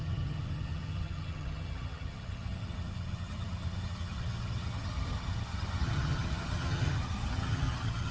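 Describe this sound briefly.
Isuzu 10-wheel dump truck's diesel engine running as the truck drives and manoeuvres.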